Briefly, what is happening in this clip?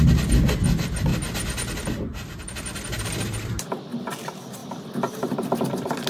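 A brass quick-connect refrigerant line fitting being threaded by hand onto an air handler's service valve, with fine, rapid metallic clicking and rubbing.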